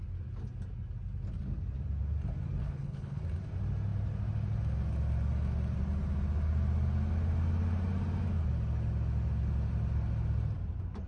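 Engine and road noise of a 1954 Chevrolet heard from inside the cabin while driving. The low engine drone grows louder from about two seconds in and falls back just before the end.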